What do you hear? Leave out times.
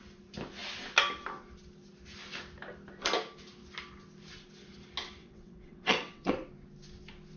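Metal engine parts clanking and clicking as a connecting-rod cap and bearing are handled and fitted onto the crankshaft in a bare engine block.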